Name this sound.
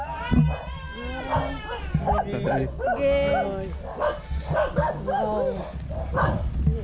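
animal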